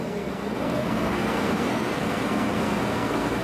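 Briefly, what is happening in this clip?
Scania N94UA articulated city bus heard from inside while under way.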